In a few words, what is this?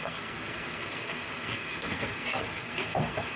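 boiling water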